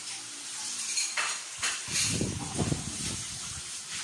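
Dishes and utensils clinking and clattering as they are washed by hand in a kitchen sink, with a few sharp clinks and a louder, lower stretch of clatter from about two seconds in.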